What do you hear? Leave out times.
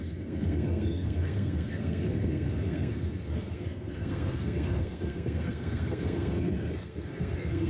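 Freight train of covered hopper cars rolling past at close range.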